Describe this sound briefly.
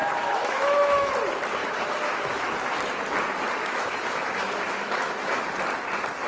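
A group clapping and cheering.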